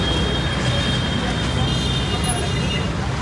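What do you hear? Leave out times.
A vehicle engine runs close by with a steady low hum, under a crowd's mixed voices on a busy street.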